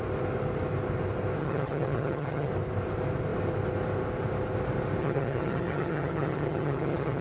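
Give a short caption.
Motor scooter engine running steadily on the move, a low hum with a higher drone at an even pitch, over road and wind noise.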